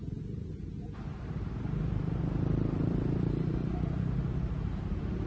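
Komatsu PC200 crawler excavator travelling on its steel tracks, its diesel engine running with a deep, steady sound that grows louder about two seconds in as the machine comes closer.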